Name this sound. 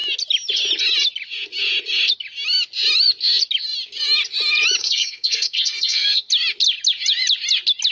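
bird call recording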